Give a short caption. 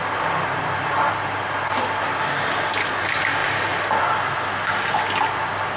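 Custard being stirred in a pan with a wooden spatula and more custard paste spooned in from a bowl, over a steady hiss. A few short clinks and scrapes of spoon on bowl and pan are heard.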